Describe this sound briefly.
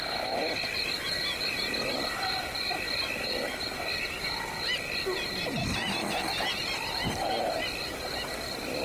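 A chorus of frogs croaking, many short calls overlapping throughout, over two steady high-pitched tones.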